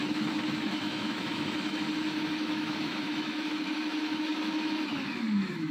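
Anex electric food chopper running at full speed, its blade chopping garlic, ginger and green chillies: a loud, steady motor whine that winds down with falling pitch near the end as it is switched off.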